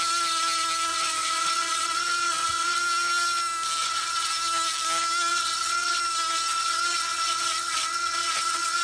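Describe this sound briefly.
Old Dremel 370 rotary tool whining at high speed as a small spherical burr grinds into a pine knot, a motor the owner thinks has a bearing going out.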